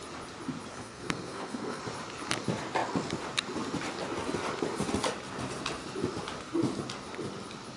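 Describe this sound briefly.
Horse moving under a rider on sand arena footing.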